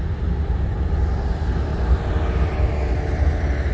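Wind buffeting the microphone: a steady, fluttering low rumble with a faint hum in the background.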